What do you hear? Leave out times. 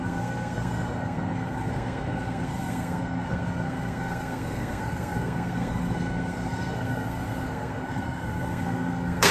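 Steady mechanical hum with several held tones, like building machinery running.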